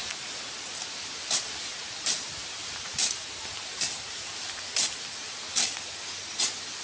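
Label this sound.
hand tool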